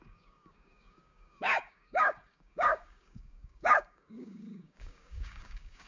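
Long-haired dachshund barking four times, short sharp barks about half a second to a second apart, directed at deer and not intimidating them at all.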